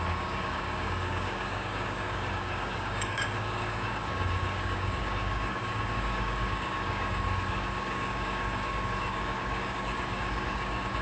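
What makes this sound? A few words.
machine hum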